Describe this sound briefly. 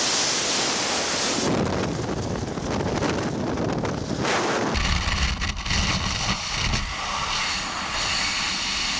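Freefall wind noise on a skydiver's camera microphone.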